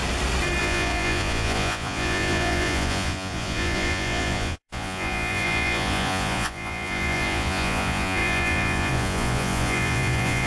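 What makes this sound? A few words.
reversing alarm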